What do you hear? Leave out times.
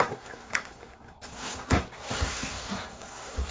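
Cardboard box being opened by hand.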